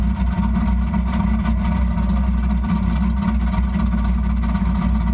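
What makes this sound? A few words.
car engine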